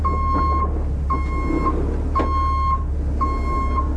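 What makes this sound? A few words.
reverse alarm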